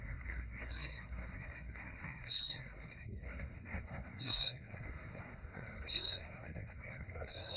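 A baby chick peeping five times, single short high peeps about a second and a half apart.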